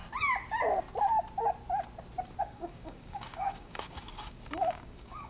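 Miniature Pinscher puppy whimpering: a quick string of short, high whines, several a second, thinning out after about three seconds. A sharp click comes about four seconds in.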